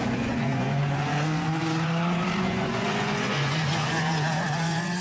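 Several circuit-racing cars passing close by under hard acceleration, their engine notes overlapping and rising steadily in pitch.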